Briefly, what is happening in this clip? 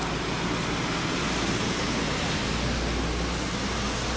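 Street traffic on a wet city road.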